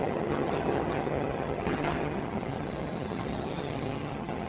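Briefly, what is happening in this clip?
A vintage New York City subway train pulling out of the station, its cars rolling past the platform with a loud, steady running noise and wheels clicking over rail joints.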